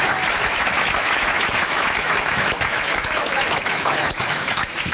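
Audience applauding, thinning out and dying down near the end.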